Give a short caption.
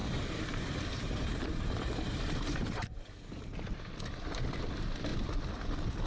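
Wind rushing over the microphone of a mountain bike's handlebar camera, with the rattle and knocks of the bike and its tyres riding fast over rock and a rough dirt trail.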